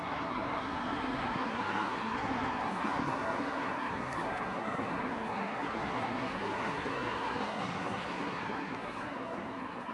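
Road traffic noise: a passing vehicle's engine and tyre noise swelling over several seconds, then slowly fading.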